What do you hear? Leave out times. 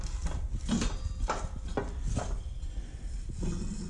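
Belt pulley on a Ferris IS1000 zero-turn mower, spun by hand with the drive belt off, its bearing rumbling steadily with a run of clicks and scrapes. The bearing is noisy.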